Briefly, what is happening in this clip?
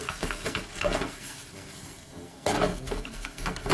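A metal spoon stirring and scraping thick kimchi fried rice around a non-stick frying pan, with irregular clinks and scrapes against the pan.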